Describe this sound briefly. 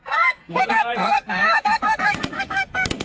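Rapid, continuous goose honking and calling, the hunters' goose calls mixed with the flock working the decoys.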